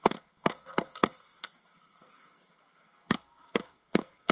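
Hammer striking a length of 6 mm steel rebar laid on a wooden stump, knocking a kink out of it to straighten the bar: a run of about five sharp blows, a pause of over a second, then four more.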